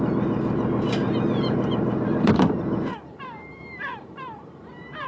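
Steady drone of a fishing boat's engine, with a sharp loud cry about two and a half seconds in. Just after three seconds the engine drops out, leaving gulls calling repeatedly in short cries that fall in pitch.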